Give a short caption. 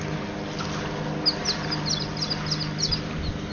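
An engine idling steadily, a low even hum that holds its pitch.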